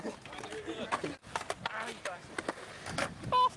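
Skateboards clacking and knocking in a string of sharp hits, mixed with the voices of a group of young people, and a short pitched call near the end.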